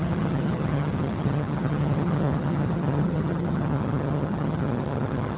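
Rough sea surf breaking on a sandy beach: a steady rush of waves and wind.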